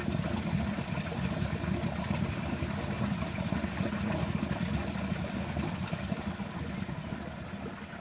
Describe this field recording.
stream running under farm, SDRLP project funded by The Heritage Lottery Fund